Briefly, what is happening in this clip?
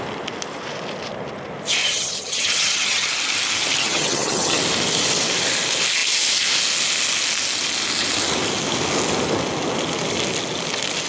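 Rump steak sizzling in a hot frying pan over beach-fire embers.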